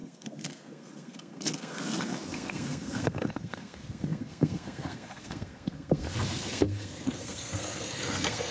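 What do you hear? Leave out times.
Water rushing and splashing in a bass boat's livewell, steady for most of the time.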